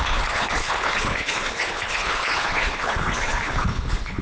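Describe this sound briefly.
Audience applauding after a talk.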